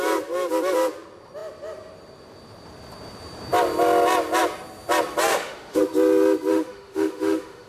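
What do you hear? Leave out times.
Steam locomotive whistles sounding a salute in a series of short toots and longer blasts, several pitches at once.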